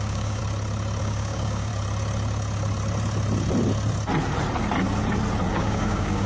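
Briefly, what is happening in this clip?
Vehicle engine sound, a steady idling hum.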